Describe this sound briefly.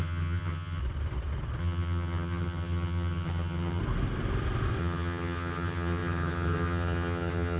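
Motorcycle riding at a steady speed, its engine running under wind rushing over the microphone.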